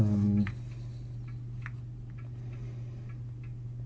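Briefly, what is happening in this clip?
Light, irregular clicks and ticks from handling the endoscope camera and small parts inside the opened oscilloscope, over a steady low hum.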